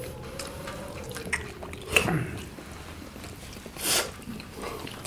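People chewing and biting into sheep's head meat, with small mouth clicks and two louder short noises about one and a half and three and a half seconds in.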